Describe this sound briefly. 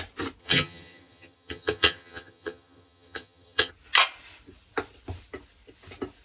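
Pliers tapping and gripping the sheet-steel cover of a breaker box as a knockout blank is worked loose and twisted out: a scattered run of sharp metallic clicks and knocks.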